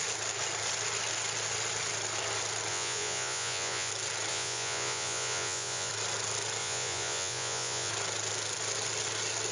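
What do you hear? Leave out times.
Walk-behind two-stage gas snow blower running steadily under load, its engine humming while the auger and impeller chew through deep snow and throw it out the chute as an even rushing sound.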